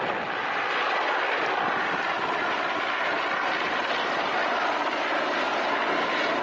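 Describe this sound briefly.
Mil Mi-8-type twin-turbine helicopter flying past low overhead.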